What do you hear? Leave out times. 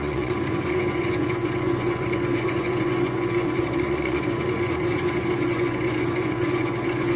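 Workshop power tool's electric motor switched on with a click, running at a steady pitch.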